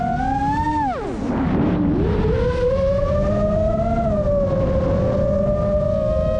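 Motors and propellers of an iFlight Chimera 7 Pro 7-inch FPV quadcopter whining, picked up by the onboard GoPro. The pitch rises, drops steeply about one and a half seconds in as the motors spin down, then climbs back within a second and holds fairly steady with small wavers.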